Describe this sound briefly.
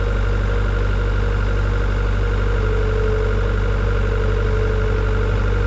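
An engine running steadily at an unchanging speed.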